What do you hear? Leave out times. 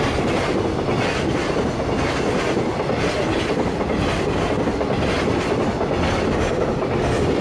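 JR Freight EF210 electric locomotive passing close by.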